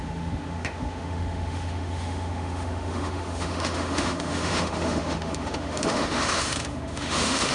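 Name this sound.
hum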